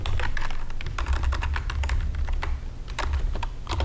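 Typing on a computer keyboard: a run of quick, irregularly spaced keystrokes, fairly faint.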